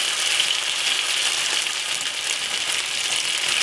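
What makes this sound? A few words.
frying chicken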